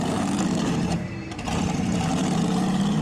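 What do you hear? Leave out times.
Rock bouncer buggy's engine revving hard under load as it climbs a rock face, its pitch rising and falling with the throttle.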